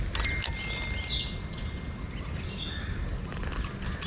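Birds chirping now and then over a steady low rumble, with one sharp click a little over half a second in.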